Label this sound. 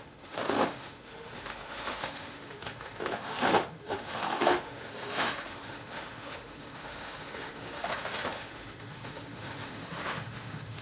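bubble wrap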